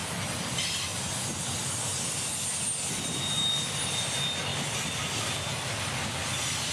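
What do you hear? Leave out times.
Canadian National double-stack container train rolling past on its well cars: a steady rumble of steel wheels on rail, with faint high wheel squeals coming and going.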